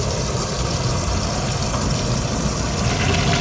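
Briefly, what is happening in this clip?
A Crane Plumbing Manhattan urinal flushing through its Sloan Regal manual flush valve.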